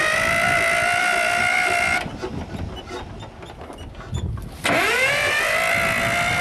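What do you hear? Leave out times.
Starter cranking the CAT D7 bulldozer's engine in two tries.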